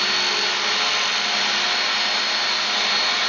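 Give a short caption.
Work Sharp Ken Onion Edition electric belt sharpener running steadily while a machete's steel blade is drawn across its moving abrasive belt: a continuous grinding hiss over the motor's whine, with a low hum that drops in and out.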